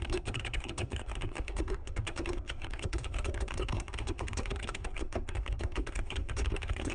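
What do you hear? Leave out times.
Fast, continuous typing on a Logitech G613 wireless mechanical keyboard with Romer-G switches: a dense stream of key clicks at about 86 words per minute, broken by a few brief pauses.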